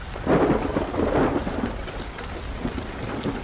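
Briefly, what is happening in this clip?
Steady rain falling.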